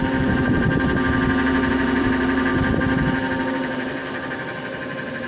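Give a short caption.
1945 Blanchard 18-36 rotary surface grinder running with no workpiece on the chuck: a steady machine hum with several steady tones from the spindle and turning magnetic chuck.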